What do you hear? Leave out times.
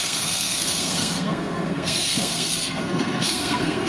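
Ruston steam navvy working.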